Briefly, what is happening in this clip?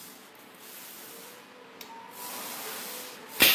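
Desktop pneumatic hot stamping press cycling its air cylinder.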